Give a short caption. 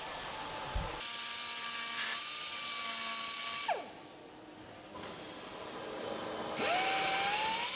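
Pneumatic die grinder running with a high whine and a hiss of exhaust air as it radiuses the edges of holes in an aluminium rib.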